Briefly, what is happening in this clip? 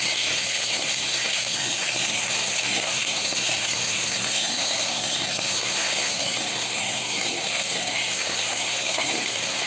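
Tempe slices sizzling as they fry in hot oil in a wok, a steady crackling hiss.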